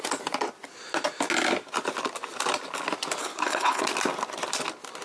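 Irregular rustling, crinkling and clicking of a toy's cardboard packaging and tape as a taped-in accessory is worked loose by hand, with a louder rustle about one and a half seconds in.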